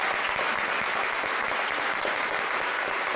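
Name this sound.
applause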